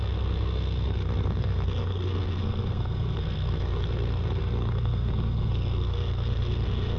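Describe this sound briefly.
Semi truck's diesel engine running steadily at low road speed.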